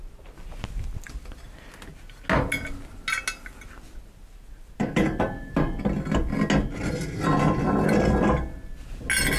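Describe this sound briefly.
Steel coil return springs and their hooks clinking and rattling against the steel frame of a bottle-jack shop press as they are hung in place, with scattered metallic knocks and clatter.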